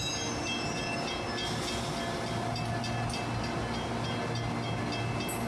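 Amtrak passenger train creeping slowly alongside the platform: a steady low hum and rumble, with faint regular ticks from about one and a half seconds in.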